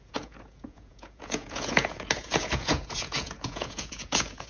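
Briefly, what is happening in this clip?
Crinkling and clicking of plastic zip-pocket binder envelopes and polymer banknotes as they are handled.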